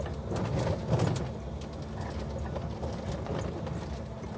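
Jeep running along an unpaved dirt track, its engine a steady low hum under a busy clatter of clicks and knocks from the body and fittings rattling over the rough ground, loudest about half a second in.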